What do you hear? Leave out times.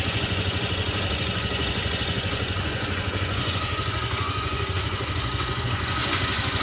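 Honda Vario 110 scooter's single-cylinder engine idling steadily while it is warmed up, to see whether it stalls when hot. The fault behind it is blink code 52, which the mechanic puts down to a weak pulser (crankshaft position sensor).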